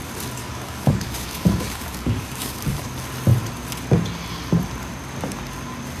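Footsteps of a person walking in shoes, about eight dull steps a little over half a second apart, going up stairs and onto a carpeted floor, with a faint steady hum behind.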